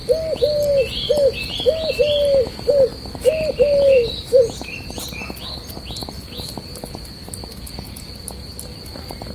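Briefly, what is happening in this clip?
Outdoor birdsong ambience: small birds give short falling chirps over a steady high insect trill.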